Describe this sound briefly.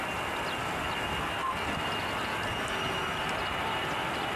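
Airbus A320 jet engines heard from across the airfield as the airliner rolls for takeoff.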